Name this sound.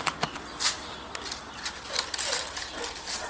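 rustling plastic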